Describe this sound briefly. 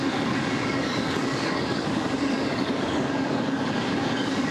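BNSF freight locomotives' air horn sounding a chord for a level crossing.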